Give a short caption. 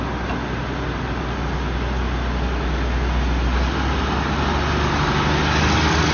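Diesel railcar train's underfloor engines idling steadily.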